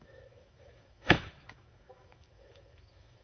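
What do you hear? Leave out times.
Axe blows biting into a box elder log being bucked by hand, each a sharp chop into the wood. A few lighter strikes come first.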